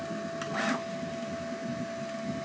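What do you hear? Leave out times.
Bambu Lab A1 Mini 3D printer printing PETG: its stepper motors whir in constantly shifting pitches as the print head and bed move, over a steady high tone.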